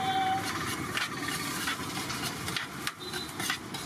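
Busy roadside traffic noise with irregular sharp clinks and knocks of a serving ladle against a large aluminium biryani pot and its lid, and a short beep-like tone near the start.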